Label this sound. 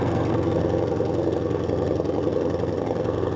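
car engine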